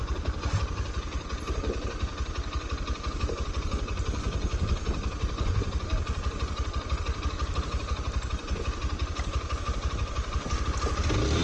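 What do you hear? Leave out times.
Lifan KPT motorcycle engine running at low revs over a rough dirt track.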